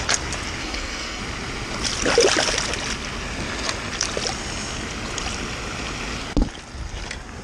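Shallow water sloshing at a gravel pond edge, with scattered small clicks and crunches of stones shifting underfoot, a rougher scuffle about two seconds in and a single sharp click near the end.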